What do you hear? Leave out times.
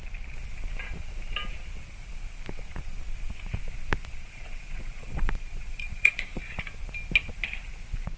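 A pot of kangsoi, a Manipuri vegetable stew, boiling hard: a steady low rumble with many small pops and clicks.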